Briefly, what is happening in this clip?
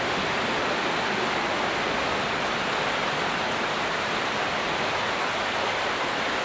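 Shallow stream flowing over a pebbly bed, a steady, even rush of water.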